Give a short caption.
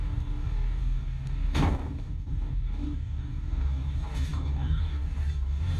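Demolition-derby vehicle's engine running and revving with a heavy low rumble, heard from inside its gutted cab, with several sharp knocks and clatters of loose metal.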